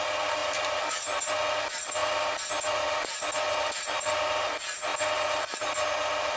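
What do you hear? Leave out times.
Bench-mounted power saw running steadily and cutting wood, cutting the slots in small wooden phone-stand blocks.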